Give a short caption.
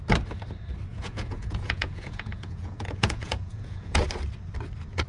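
Irregular clicks and knocks of a plastic engine undercover being pushed back into place under a car and its plastic clips fitted.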